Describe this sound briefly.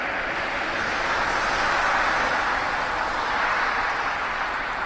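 Car driving along a road: a rushing noise of tyres and engine grows louder.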